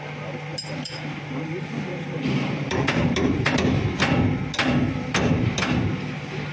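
Hand hammer striking the steel leaf-spring shackle and spring eye of a truck, metal on metal with a short ring: two blows about half a second in, then a steady run of blows about two a second from about two and a half seconds in. The work is refitting the rear leaf-spring mounting with a new brass bush.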